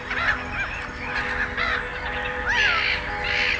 Moorlinse, Buch, Berlin - Easter morning ambience /w water birds
Lots of water birds at the Moorlinse pond, esp. Black-headed gulls (Lachmöwen, Chroicocephalus ridibundus). Easter church bells
(Tascam DR-100MKIII, DPA 4060)
Berlin, Germany, 17 April 2022, 10:00